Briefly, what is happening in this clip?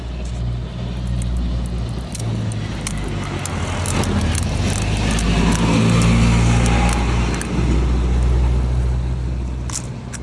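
Road vehicles passing close by.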